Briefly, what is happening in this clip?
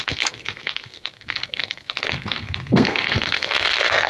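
Footsteps through forest undergrowth: dry twigs and sticks cracking underfoot and leafy branches brushing past, in many short irregular snaps.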